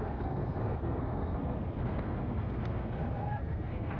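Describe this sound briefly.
Loud, steady wind rumble on the microphone of a moving mountain bike, sustained for most of the stretch.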